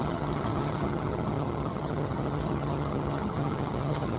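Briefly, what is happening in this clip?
A wooden motor boat's engine running steadily as the boat comes in across the sea, blended with the wash of water, with a few light ticks.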